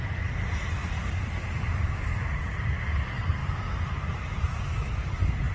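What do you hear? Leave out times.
Wind buffeting the microphone in a gusty low rumble, over the distant drone and steady high whine of a Boeing 747 freighter's engines on approach.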